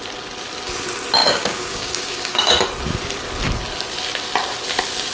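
Ground beef, onions and green bell peppers sizzling steadily in a skillet, with a few sharp knocks and scrapes of a wooden spoon stirring against the pan, the loudest about a second and a half and two and a half seconds in.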